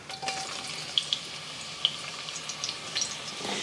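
Thinly sliced shallots sizzling in hot corn oil in a cast iron Dutch oven: a steady hiss with scattered small pops, and a light clink near the start.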